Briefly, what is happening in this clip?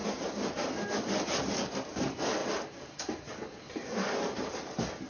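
Dense packing foam and cardboard rubbing and scraping against each other as a 3D printer is worked out of its tight-fitting shipping box, irregular and uneven, with a couple of sharp knocks.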